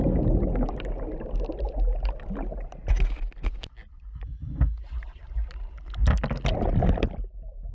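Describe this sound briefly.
A scuba diver entering the water from a boat.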